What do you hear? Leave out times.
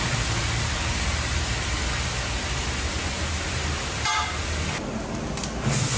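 Green chillies, coriander and mint sizzling steadily in hot oil in a large biryani pot over a wood fire, with a low rumble underneath.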